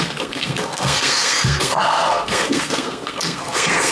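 Close-up mukbang eating sounds: wet chewing and lip smacking with the squish of a bare hand mixing rice, irregular crackles and clicks.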